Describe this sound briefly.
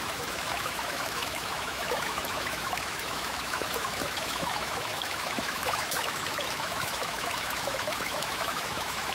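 Bohunický stream, swollen by heavy rain, rushing and splashing over rocks.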